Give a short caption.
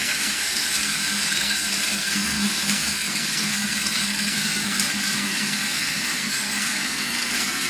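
Battery-powered TrackMaster Dart toy engine pulling its trucks around a plastic track.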